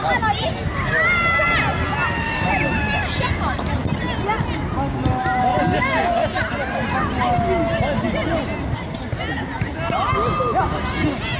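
Children's voices calling and shouting across a football pitch, with a ball kicked sharply once, about four seconds in, as the loudest sound, and a few fainter kicks.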